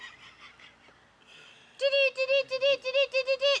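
A high-pitched, cackling laugh: a quick run of about a dozen 'ha's at one pitch, about six a second, starting about halfway through.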